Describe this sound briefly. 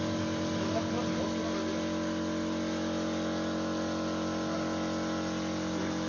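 Thermocol plate making machine running with a steady hum of several fixed tones.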